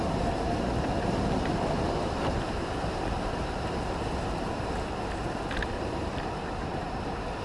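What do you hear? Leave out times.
Steady wind rush on a GoPro action camera's microphone and mountain-bike tyres rolling over a gravel road during a fast downhill run.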